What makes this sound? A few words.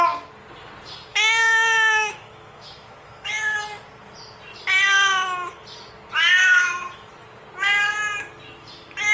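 cat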